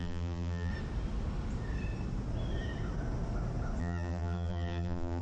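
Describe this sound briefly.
Several wild birds singing and calling in spring, with many short chirps repeating and overlapping.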